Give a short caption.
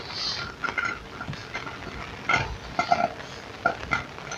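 Irregular knocks, splashes and short gurgles as a man works a tool in a blocked street drain under flood water.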